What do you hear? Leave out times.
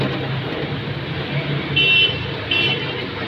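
Busy street traffic noise with repeated short vehicle horn toots.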